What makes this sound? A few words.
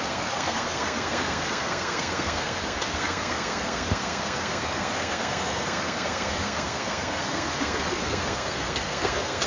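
stream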